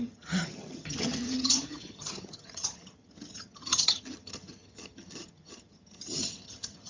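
Doritos tortilla chips being bitten and chewed close to the microphone: irregular crisp crunches, loudest about one and a half seconds in and again about three and a half seconds in.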